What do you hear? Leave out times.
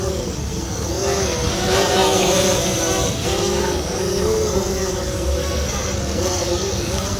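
Blade 200 QX quadcopter's motors and propellers buzzing in flight, the pitch rising and falling constantly with throttle changes. Several louder surges come and go.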